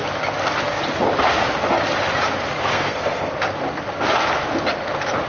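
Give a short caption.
Komatsu hydraulic excavator working a house demolition.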